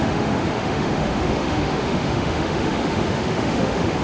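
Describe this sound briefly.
Surf on a sandy beach: a steady, even rush of waves with no breaks.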